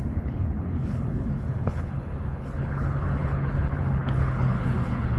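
Low, steady rumble of motor-vehicle traffic, with an engine hum that holds steady through the middle. A single sharp click comes about one and a half seconds in.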